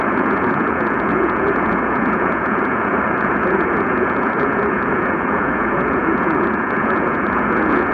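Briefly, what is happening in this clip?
Steady AM radio static hissing from a Sparc portable radio's speaker.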